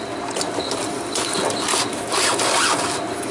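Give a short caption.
Mercedes W123 heater core being pushed into its plastic heater housing: foam-lined edges scraping and rubbing against plastic.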